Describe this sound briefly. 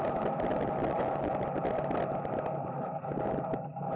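Small-block Chevy V8 of a dirt-track street stock race car running hard under racing load, heard from inside the cockpit.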